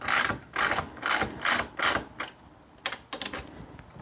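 Socket ratchet wrench clicking in quick back-and-forth strokes, about six in the first two and a half seconds, as it backs out a 12 mm brake caliper mounting bolt. It pauses, gives two fainter strokes a little after three seconds in, and stops.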